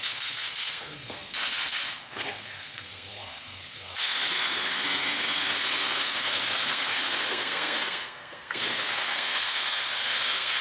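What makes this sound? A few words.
paint spray gun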